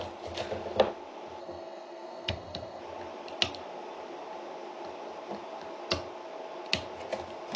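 A spoon clinking and scraping against a small bowl and a plastic yogurt tub as yogurt is spooned out, in scattered light clicks and knocks, over a steady hum.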